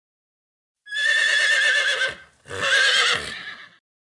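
A horse whinnying in two long quavering calls, the first starting about a second in and the second, after a short break, fading out near the end.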